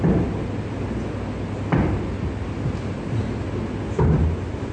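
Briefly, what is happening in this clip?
Shoes stamping on a stage as a student marches in drill step.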